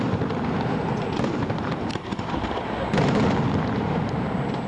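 Aerial fireworks display: a dense, continuous barrage of overlapping shell bursts and crackles, easing briefly about two seconds in.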